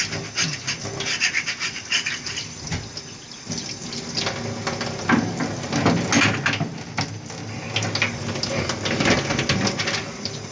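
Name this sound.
sink washing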